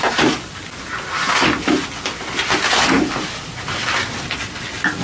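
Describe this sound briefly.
A toilet paper roll knocking and rattling on its wall holder, with paper rustling, as a cat paws and pulls at it.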